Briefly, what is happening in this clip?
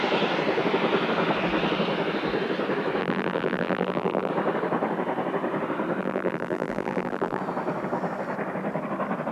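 Rhaetian Railway G 4/5 steam locomotive working hard with its train, the exhaust chuffing steadily.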